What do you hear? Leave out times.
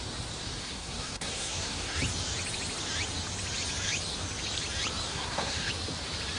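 Outdoor ambience: a soft steady hiss.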